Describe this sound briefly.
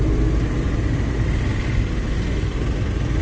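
Diesel engine and road noise heard from inside the cab of a Mahindra Bolero pickup on the move, a low steady rumble that swells and eases with the throttle.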